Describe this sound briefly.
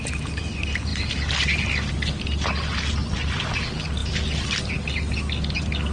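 Outdoor ambience: a steady low wind rumble on the microphone, with scattered small clicks and faint bird calls.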